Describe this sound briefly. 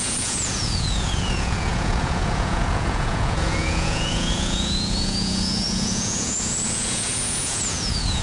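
Toyota Supra's single-turbo 2JZ inline-six pulling hard, heard through a microphone in the engine bay.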